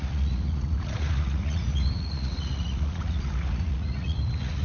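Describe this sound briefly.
Birds calling in short, frequent chirps over a steady low rumble.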